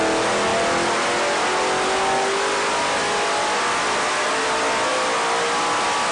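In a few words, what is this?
car engine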